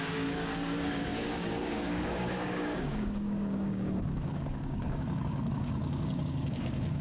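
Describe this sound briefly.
Twin-turbo Chevy Nova drag car making a pass down the road.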